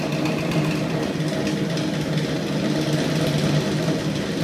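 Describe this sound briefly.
Home-built magnet crankshaft engine rig, driven by a small 24 V electric motor, running with a steady mechanical hum.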